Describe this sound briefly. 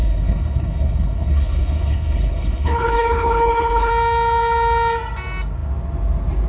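Rd2 electric locomotive hauling a freight train, with a steady low rumble as it runs.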